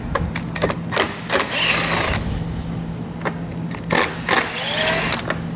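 Cordless driver with a T20 Torx bit backing out screws, running in two short bursts about two seconds apart, each with a few sharp clicks before it. The second burst rises in pitch as the motor spins up.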